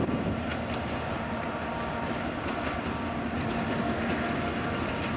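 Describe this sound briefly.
Diesel locomotives hauling a freight train at low speed, their engines running with a steady drone. Wheels give scattered clicks as they pass over rail joints and points.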